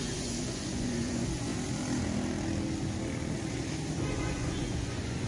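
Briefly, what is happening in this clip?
A motor running steadily, its hum under an even hiss.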